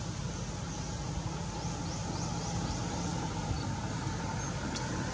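Steady low outdoor rumble, with a few faint short high chirps in the middle.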